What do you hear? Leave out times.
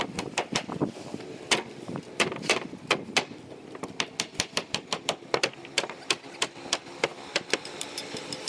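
Claw hammers driving nails into wooden roof formwork: many quick, sharp strikes in an irregular rhythm.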